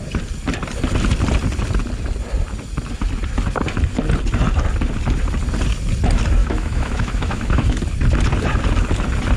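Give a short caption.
Mountain bike riding down a rough, rooty dirt trail, heard from a camera on the bike: steady tyre and trail noise with frequent knocks and rattles from the bike, over a low rumble of wind on the microphone.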